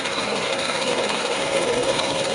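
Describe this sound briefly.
Small gas-fired live-steam garden railway locomotive running with its train on 32 mm gauge track.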